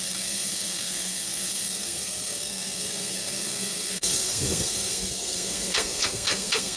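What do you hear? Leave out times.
Steam hissing steadily from a steam locomotive standing still.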